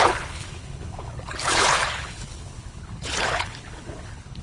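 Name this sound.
waves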